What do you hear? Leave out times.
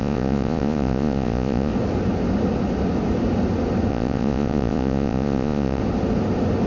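Steady rumble of a parked vehicle's idling engine, heard from inside its cab.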